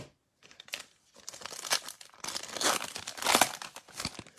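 Foil wrapper of a Donruss Optic trading-card pack being torn open, an irregular crinkling and tearing that is loudest around the middle and stops near the end.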